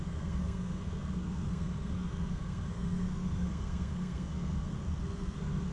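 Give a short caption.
Steady cockpit noise of an airliner taxiing slowly at idle thrust: a continuous low rumble with a faint steady hum above it.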